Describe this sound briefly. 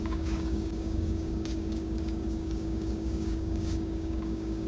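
Soft, scattered rustling and brushing of hands rolling a thin lumpia wrapper around its meat filling on a cutting board, over a steady low hum.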